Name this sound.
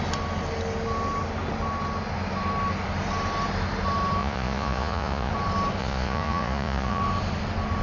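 backup alarm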